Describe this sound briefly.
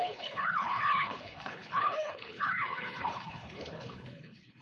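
Girls and a woman shouting excitedly as they play, with several high-pitched voices overlapping.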